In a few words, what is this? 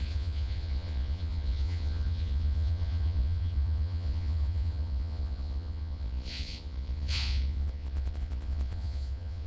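freight train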